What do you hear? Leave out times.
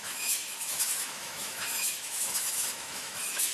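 Automatic wire-mesh welding machine running.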